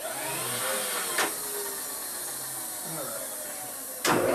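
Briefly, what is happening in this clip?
Vertical milling machine: a motor whirs with a shifting pitch and a single click.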